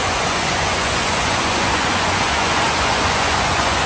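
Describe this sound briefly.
Floodwater and heavy rain: a dense, steady rushing of water, like a waterfall, that changes abruptly from clip to clip.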